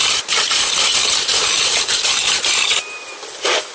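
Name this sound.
trowel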